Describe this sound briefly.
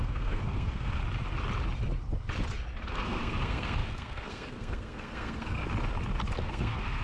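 Wind rushing over an action camera's microphone as a mountain bike descends a dirt trail at speed, with tyre noise and frequent short knocks and rattles from the bike over bumps.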